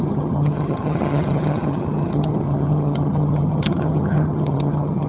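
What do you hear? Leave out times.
A cat chewing and eating from a plastic food tray, with scattered small clicks of chewing. Under them, a steady low mechanical hum, like an engine running, is the loudest sound.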